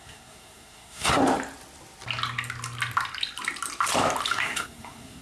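African grey parrot splashing in shallow water in a bathroom sink. There is a loud splash about a second in, then a run of smaller irregular splashes, with a second loud splash about four seconds in.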